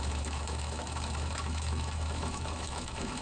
Galena St, Prairie Du Sac, WI, USA - Snowmelt
Water from melting snow running down an aluminum downspout in early December. Recorded with a Tascam DR-40 Linear PCM Recorder.
2 December 2018, ~11:00